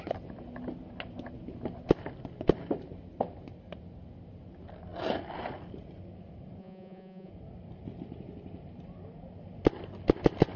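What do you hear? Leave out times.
Paintball markers firing.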